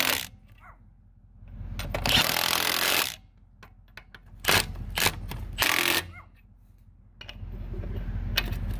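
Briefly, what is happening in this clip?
Cordless impact wrench running lug nuts onto truck wheel studs in a series of bursts with short pauses between.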